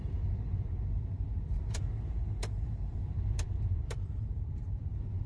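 Steady low rumble of a car driving, its engine and tyres heard from inside the cabin, with four short sharp clicks in the middle.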